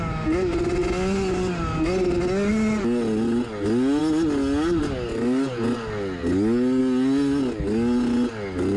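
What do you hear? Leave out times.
Dirt bike engine running hard under a rider, its pitch climbing and dropping again and again as it revs and shifts.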